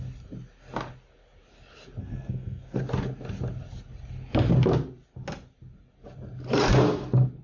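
Canvas being folded and pressed around the corner of a wooden stretcher frame: the fabric rustles and rubs against the wood, with scattered dull thunks as the frame and tools knock on the wooden tabletop. The loudest is a longer rustling burst about six and a half seconds in.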